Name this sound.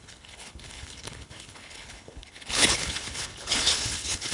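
caiman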